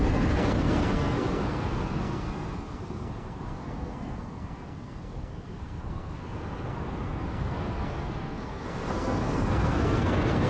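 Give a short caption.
Ocean surf.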